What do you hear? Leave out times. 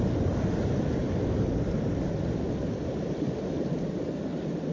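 Sea surf washing over shore rocks, mixed with wind buffeting the microphone: a steady, loud rushing noise.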